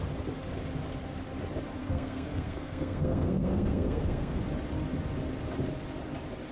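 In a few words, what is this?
thunder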